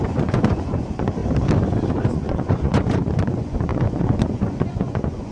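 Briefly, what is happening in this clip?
Wind buffeting the microphone at a moving train carriage's window, over the steady rumble of the carriage running on the track, with scattered sharp clicks and rattles.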